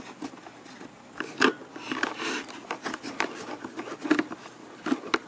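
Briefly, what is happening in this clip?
Hand screwdriver driving small screws into the plastic chin piece of a snowmobile helmet: faint, irregular clicks and ticks of the bit and plastic parts.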